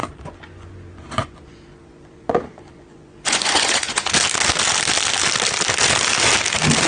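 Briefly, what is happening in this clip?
A few light knocks.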